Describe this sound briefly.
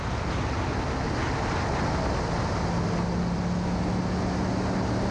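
A car at track speed, mostly steady rushing wind and tyre-on-road noise picked up by a microphone mounted low on the outside of the car.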